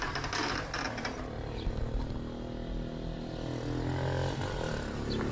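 A window sliding open with a short scraping rush, then a vehicle engine running steadily outside, heard through the open window.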